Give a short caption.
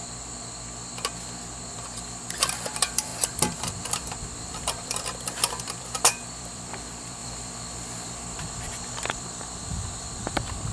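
Crickets trilling steadily, with two spells of light clicks, clinks and knocks from a metal mess kit and canteen being handled on a wooden table.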